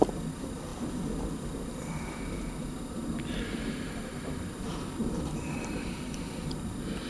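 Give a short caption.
Test-lead clips being handled and hooked onto a small stud-mount RF power transistor.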